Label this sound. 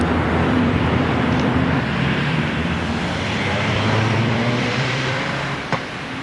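traffic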